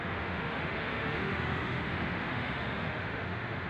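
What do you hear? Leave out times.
Steady road traffic on a busy multi-lane city boulevard: a continuous wash of car engines and tyres passing below.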